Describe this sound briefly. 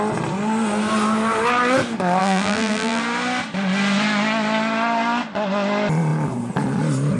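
Hillclimb race car engines at full throttle, revving up and dropping back with each gear change, in several short passes cut together with abrupt breaks.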